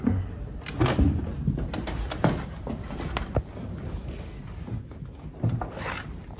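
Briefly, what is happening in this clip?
Scattered light knocks, taps and rustles from people moving and handling papers and scripts at a table.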